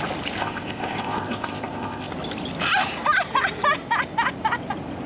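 Light splashing of feet wading into shallow water over a steady outdoor wash. About halfway through comes a quick run of about eight high, chirpy calls or squeals, roughly four a second.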